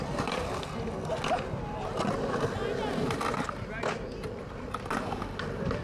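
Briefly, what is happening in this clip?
Skateboards on a concrete skatepark: hard wheels rolling.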